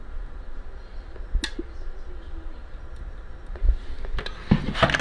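Handling noise from a handheld phone being moved about: a low steady rumble with a few light clicks and taps, the sharpest about a second in.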